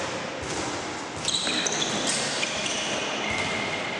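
Basketball sneakers squeaking on the gym court as players cut and drive, several short high squeaks from about a third of the way in and a longer one near the end. A few basketball bounces and the hum of voices in the hall sound underneath.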